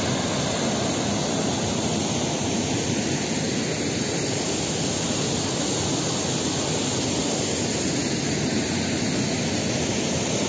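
Waterfall: the steady rush of falling water, an even, unbroken roar.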